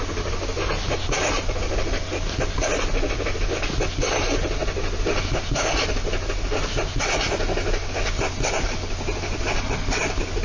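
Jinhao 85 fountain pen's thin extra-fine steel nib scratching across lined notebook paper in quick, irregular cursive strokes. It is a scratchy-writing nib.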